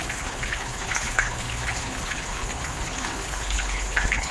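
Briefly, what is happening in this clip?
Breaded fish fillet shallow-frying in hot oil in a pan: steady sizzling with scattered small pops and crackles.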